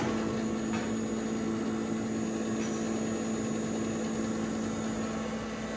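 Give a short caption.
Electric jeera (cumin) grinding machine, a stainless steel pulverizer, running steadily at a constant pitch while cumin seeds are fed into its hopper and ground.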